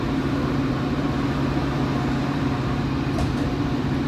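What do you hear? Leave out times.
Metra bilevel commuter train standing at the platform, its onboard equipment giving a steady hum with a low tone and another about an octave above, and a few faint ticks.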